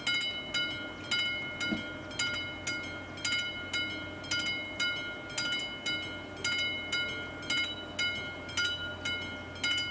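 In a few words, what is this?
crossing bell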